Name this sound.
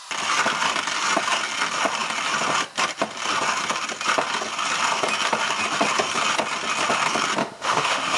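coffee grinder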